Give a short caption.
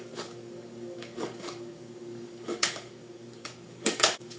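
Thin plastic soda bottle being cut with scissors: irregular crackling clicks and snips.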